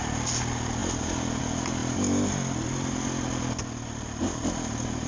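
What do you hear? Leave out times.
Motorcycle engine running at varying throttle, rising and falling in pitch with repeated short blips of revving as the bike works along a rough trail. Rushing wind noise comes in underneath.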